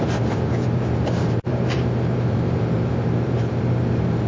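Steady low mechanical room hum, with a few faint, short rustles of hands handling and pressing EVA foam scales, and a momentary dropout about one and a half seconds in.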